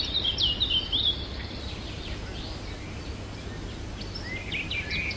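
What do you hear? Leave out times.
Wild birds singing in three spells of quick, high chirps and trills, over a faint steady low rumble.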